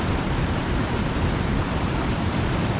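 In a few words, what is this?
surf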